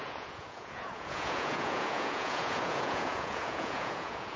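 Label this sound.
waves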